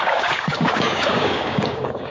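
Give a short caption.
Shallow rock-pool water splashing and sloshing around wading boots as a weed-covered rock is gripped and turned over by gloved hands, with scattered knocks and scrapes.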